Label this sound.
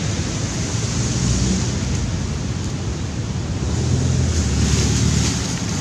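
ambient noise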